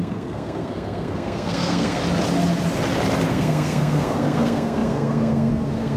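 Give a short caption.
Six Mercury 450R supercharged V8 outboards on a Cigarette Tirranna running at speed, a steady low drone of engine tones.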